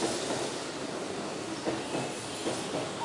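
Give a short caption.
Keihan 9000 series electric train moving alongside the platform: steady running noise with wheels clicking over the rail joints and brief tones from the VVVF-driven motors.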